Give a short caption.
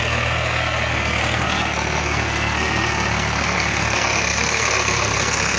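Swaraj 960 diesel tractor engine running steadily as it pulls a rotavator through the soil.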